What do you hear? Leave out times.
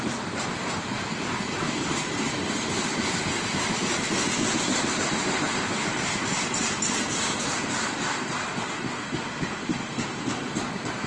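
Freight train's tank cars and other cars rolling past: a steady rumble of wheels on rail with rapid clicking over rail joints.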